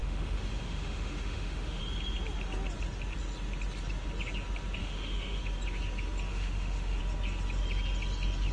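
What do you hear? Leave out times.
Steady low rumble of idling truck and ship engines.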